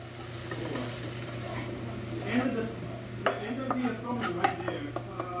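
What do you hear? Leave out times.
Wooden spatula scraping and knocking in a nonstick frying pan as butter-fried shrimp are scraped out, with the hot butter still sizzling.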